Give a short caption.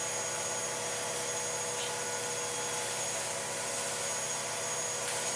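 A steady hum with constant hiss and a few held tones, unchanging throughout.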